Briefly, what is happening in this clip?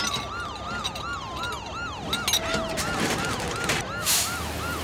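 Several emergency-vehicle sirens sounding together.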